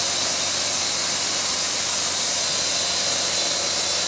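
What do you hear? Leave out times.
Logmaster band sawmill with an 86 hp engine, running at a steady speed. Its engine hum sits under a strong, even high hiss.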